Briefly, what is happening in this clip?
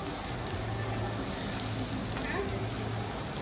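Egg-and-squid seafood omelette sizzling steadily as it fries in a cast-iron pan over a gas burner.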